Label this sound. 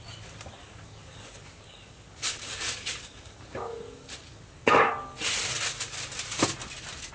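aluminium foil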